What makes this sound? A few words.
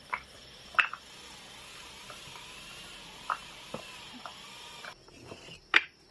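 knocking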